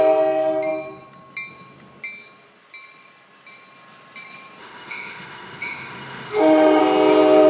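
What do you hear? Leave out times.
MBTA commuter train's horn sounding two long blasts, a short one and a long one, the grade-crossing signal.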